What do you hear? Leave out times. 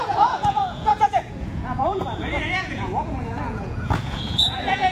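Spectators and players talking and shouting, with several sharp slaps of a volleyball being struck during a rally.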